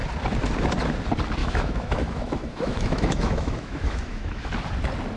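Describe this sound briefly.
Mountain bike riding fast down a rough natural dirt trail: tyres rumbling over the ground and the bike clattering over bumps, with wind buffeting the microphone.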